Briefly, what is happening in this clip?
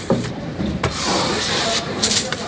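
Putty knife scraping and smoothing gypsum putty over a taped joint on fire-rated gypsum board, in several strokes with a few sharp clicks of the blade between them.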